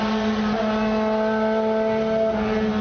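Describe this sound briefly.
Race car engine running hard at high revs.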